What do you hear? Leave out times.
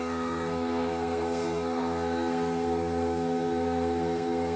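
FoodSaver vacuum sealer's pump running steadily with a hum, drawing the air out of a mason jar through the hose and jar-sealer attachment.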